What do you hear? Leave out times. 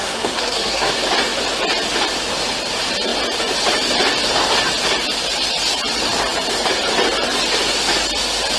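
Class 390 Pendolino electric train running past on the station tracks: a steady rushing rumble with faint clicking over the rail joints.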